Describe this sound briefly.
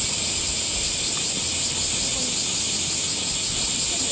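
Cicadas calling in a steady, loud summer chorus, a high unbroken buzz that does not let up.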